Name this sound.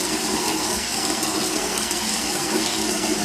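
faucet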